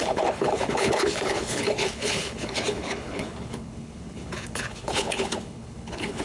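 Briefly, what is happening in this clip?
Handling noise of model jet airframe parts being fitted together by hand: irregular rubbing, scraping and small clicks as the aft fuselage section is slid and pressed into place.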